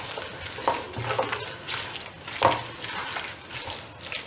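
Silicone spatula stirring and scraping chopped tomatoes and a green chili-ginger-garlic paste around a non-stick pan, in several uneven strokes, while the mixture sizzles in ghee.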